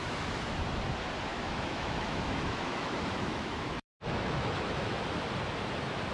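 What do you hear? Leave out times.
Fast mountain stream rushing in white water over rocks: a steady, loud rush.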